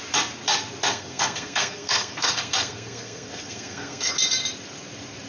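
Hammer blows on an office chair's metal seat mechanism and gas-lift cylinder, about three sharp strikes a second, stopping about two and a half seconds in. A few lighter metallic clicks follow a little later.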